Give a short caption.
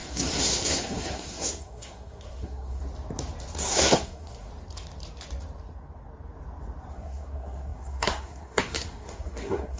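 A cardboard box being opened by hand: packing tape torn off and stiff cardboard flaps bent and scraped, giving scattered sharp crackles, rips and knocks.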